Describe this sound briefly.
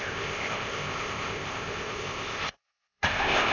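Engine of a truck-mounted mobile water pump running steadily, pumping floodwater out through a long discharge hose.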